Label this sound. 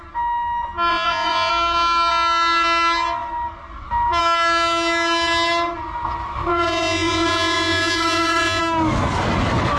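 train horn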